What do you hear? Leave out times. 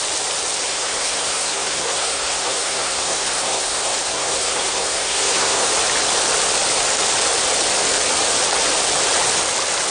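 Thin waterfall falling inside a narrow rock cave and splashing into a pool: a steady hiss of falling and splashing water.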